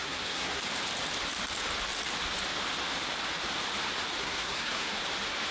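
Steady, even outdoor background hiss, with a few faint clicks about one and a half seconds in.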